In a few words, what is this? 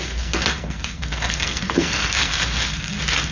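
plastic wrap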